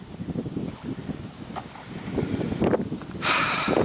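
Wind buffeting the microphone in rough, uneven gusts, with a louder hissing rush near the end.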